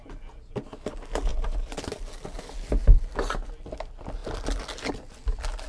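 Foil-wrapped Panini Prizm football card packs and box wrapping crinkling as a card box is opened by hand and the packs are pulled out. The crackling is irregular and starts about half a second in, with its loudest crackle a little past the middle.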